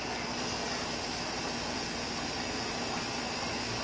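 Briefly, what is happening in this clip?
Haier window-type air conditioner running, its compressor and fan making a steady whirring hum.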